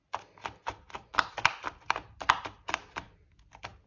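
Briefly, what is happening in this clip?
Folded-paper origami pop-it bubbles pressed in by fingertips.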